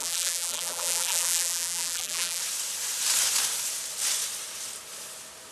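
Rustling of dry plant material, coming in swells about once a second.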